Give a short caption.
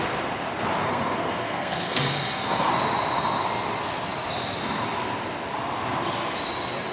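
A racquetball rally in an enclosed court.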